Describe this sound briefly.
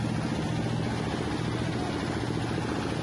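Grinding mill and its drive engine running at full speed.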